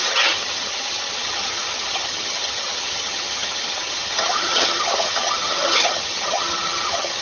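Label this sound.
stepper motor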